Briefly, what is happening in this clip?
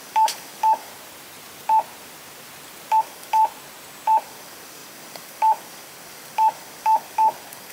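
Key-press beeps from a Yaesu FTM-400XDR radio's touchscreen keyboard as a text message is typed. There are about a dozen short beeps of a single pitch, one per key tap, coming at an uneven typing pace.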